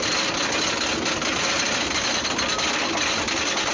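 Great Coasters International wooden roller coaster train climbing its traditional chain lift hill, the lift chain and ratchets making a fast, steady clatter as the train nears the crest.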